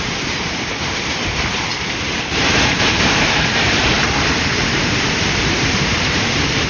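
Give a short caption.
Steady rushing noise of a landslide debris flow of mud, rock and wreckage.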